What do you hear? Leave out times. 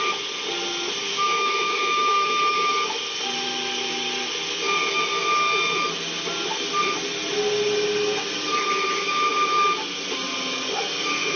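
CNC wood-carving router running while it cuts: a steady high hiss from the spindle and cutter, with short whining tones that keep jumping between pitches as the machine moves.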